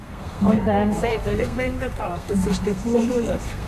Marzili, der Buebeler
Der Kosename für das Männerbad im Marzili
Bern, Schweiz